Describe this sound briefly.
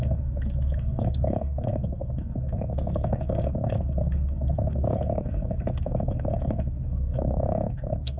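Open-mouthed chewing of a chewy candy by someone wearing snap-in dentures, top and bottom: many wet smacks and clicks over a steady low hum.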